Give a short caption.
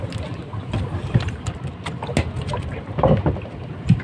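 A hooked catfish is hauled from the river onto a wooden boat deck and flaps against the planks: a few sharp, irregular thumps.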